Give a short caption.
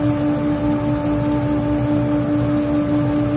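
Wood lathe running with a steady motor hum.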